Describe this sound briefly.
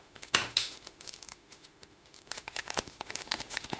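Hands peeling the foil seals off Kinder Joy plastic egg halves and crinkling plastic wrapping, in irregular crackly bursts with short pauses between them.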